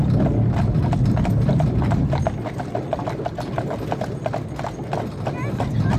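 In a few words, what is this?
horse hooves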